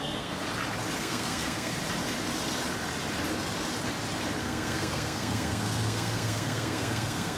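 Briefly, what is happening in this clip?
Water buffalo being hand-milked: streams of milk squirting steadily into a steel bucket, a continuous hiss.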